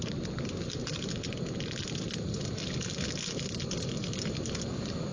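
Plastic wrapper of a fruit and nut snack bar crinkling and crackling as it is torn open and peeled back, the crackling thickest around the middle. Underneath is the steady low roar of a lit gas canister stove.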